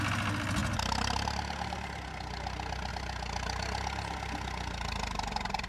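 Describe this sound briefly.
Vintage tractor engines running at low speed. A red tractor's engine is heard first.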